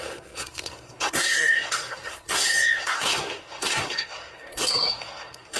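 Handgun fired about six times, roughly a second apart. Several shots are followed by a ringing clang from hit steel targets.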